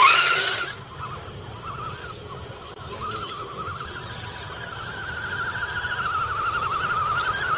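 Electric RC scale crawler truck's motor and gears whining, the pitch wavering with the throttle as the truck crawls through mud, growing louder as it approaches. A louder burst in the first second cuts off abruptly.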